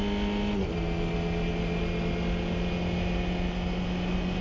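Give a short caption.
VW Fun Cup race car's engine running hard under power, heard from inside the cockpit, its note climbing slowly.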